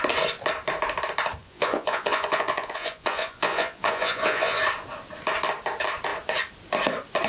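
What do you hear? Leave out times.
Long fingernails tapping and scratching on a cardboard cosmetics box, a dense run of quick light clicks with short pauses between bursts.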